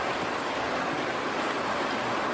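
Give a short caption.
Steady, even rumble of Lionel O-gauge model trains running on three-rail tubular metal track, with voices of people chatting mixed in.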